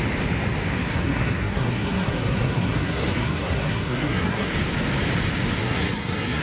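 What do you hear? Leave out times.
Steady loud rushing of a wide waterfall and its rapids: Cave Falls on the Falls River, running high and raging with spring snowmelt.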